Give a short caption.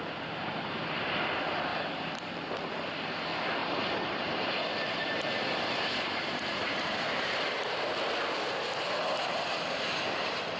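Jet engines of a Boeing 737-800 on final approach.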